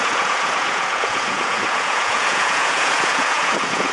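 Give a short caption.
Farm tractor engine idling steadily under a wash of surf and wind noise on the microphone.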